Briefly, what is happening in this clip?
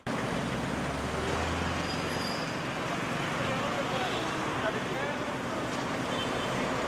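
Street traffic at a road junction: cars, autorickshaws and motorcycles passing in a steady wash of engine and tyre noise.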